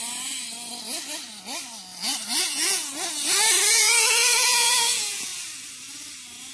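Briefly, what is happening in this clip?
Losi LST nitro RC monster truck's small glow engine revving as the truck drives, its pitch rising and falling with the throttle.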